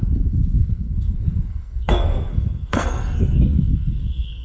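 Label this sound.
excavator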